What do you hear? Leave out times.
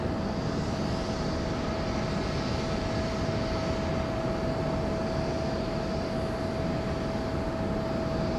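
Jet engines of an Airbus A330 airliner on its takeoff run: a steady rushing noise with a steady whine running through it.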